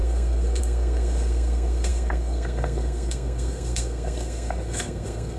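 Hands squeezing and mixing flour-and-baby-oil moon sand in a plastic tub: faint rustles with scattered light clicks, over a steady low hum.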